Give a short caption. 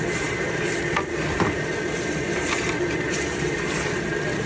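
Long metal ladle stirring thick gravy in a large aluminium cooking pot, scraping and knocking against the pot wall at irregular moments over a steady hiss and hum.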